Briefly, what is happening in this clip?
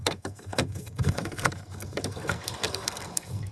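Plastic dash bezel of a 1992 Ford F-250 being handled and pressed into place over the instrument cluster: a run of irregular clicks, taps and plastic rattles with light rustling between them.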